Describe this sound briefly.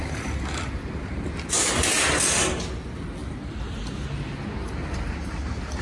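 Electric scooter ride over paving: a steady low rumble of small wheels and wind on the microphone.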